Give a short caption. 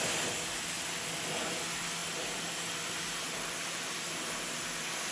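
Pressure washer spraying a jet of water against a porch window screen and sill: a loud, steady hiss that starts abruptly and swells a few times as the spray moves across the surface.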